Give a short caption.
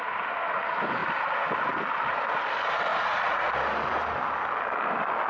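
A Kia SUV driving past close by.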